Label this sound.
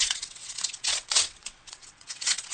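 card pack wrapper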